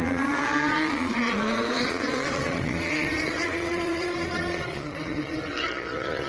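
Racing car's engine at full throttle, accelerating down the drag strip; its note climbs and drops back at gear changes about one and a half and four and a half seconds in.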